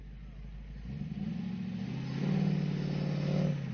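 A hot rod's engine and exhaust as the car drives past, growing louder as it accelerates about halfway through and easing off just before the end.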